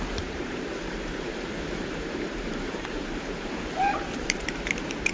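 Steady rush of shallow flowing creek water, with a cluster of small sharp clicks and a brief squeak in the second half.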